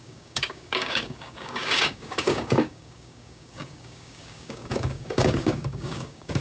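Handling noises from cardboard trading-card boxes being touched and shifted on a table: scattered light knocks, taps and scrapes, a few at a time, the loudest about five and a half seconds in.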